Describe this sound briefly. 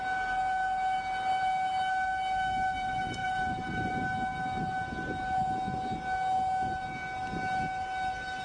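Outdoor tornado warning siren sounding a steady, unwavering tone.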